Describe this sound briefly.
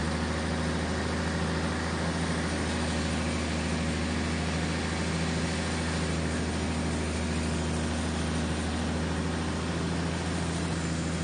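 Large band sawmill running steadily, its blade ripping lengthwise through a big dry tamarind log: a constant deep motor hum with a rushing cutting noise over it.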